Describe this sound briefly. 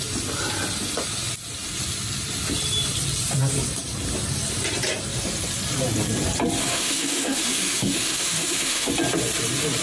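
Diced potatoes frying in a large aluminium pot, sizzling steadily, while a long wooden paddle stirs them and now and then knocks and scrapes against the pot.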